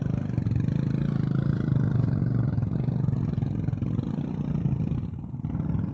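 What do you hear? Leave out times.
Royal Enfield single-cylinder motorcycle engine revving in surges under heavy load as the bike struggles through deep mud.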